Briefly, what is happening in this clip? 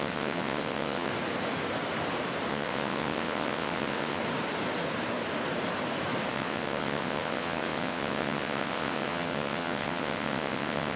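Rocky Falls, white water cascading down ledges of red rock: a steady, unbroken rush of falling water.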